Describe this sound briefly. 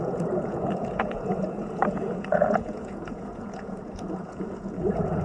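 Water sloshing and gurgling in a steady low rush.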